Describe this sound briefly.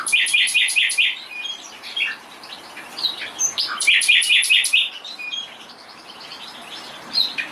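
Common nightingale singing: a run of phrases separated by short pauses, several built of rapid repeated notes.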